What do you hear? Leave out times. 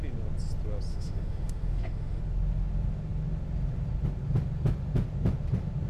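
Cockpit noise of an Airbus A220 on its takeoff roll: a loud, steady low rumble of the engines at takeoff thrust and the wheels running on the runway.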